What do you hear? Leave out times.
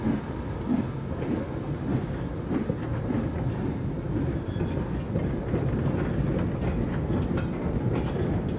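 A rake of vintage goods wagons rolls past on jointed track, rumbling and clattering in a rhythm over the rail joints.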